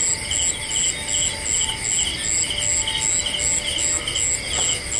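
Night insects, crickets, chirping in a steady rhythm: a high, clipped chirp repeating about three times a second over a lower trilled chirp at a similar pace.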